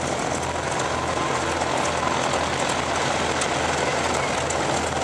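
The four Wright R-3350 eighteen-cylinder radial engines of the B-29A Superfortress 'Fifi' running steadily at low taxi power, a deep even drone with a rough propeller-and-exhaust rumble.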